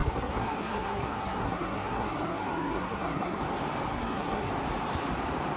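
Steady rushing outdoor noise, with wind buffeting the microphone briefly at the start.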